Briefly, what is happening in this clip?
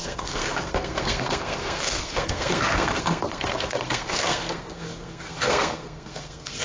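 Close handling noise.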